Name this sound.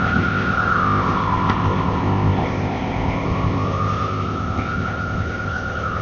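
siren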